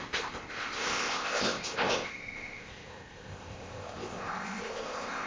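A few sharp clicks and knocks as a rider gets onto a bike mounted on a Wahoo KICKR trainer. Then the KICKR's belt drive and flywheel start spinning up as pedalling begins, giving a whine that rises steadily in pitch over the last second and a half.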